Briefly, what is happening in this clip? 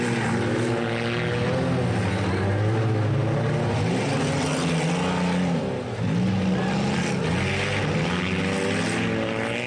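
Several front-wheel-drive race cars' engines revving up and down over one another as they race a figure-eight course. The pitch rises and falls constantly, with no let-up.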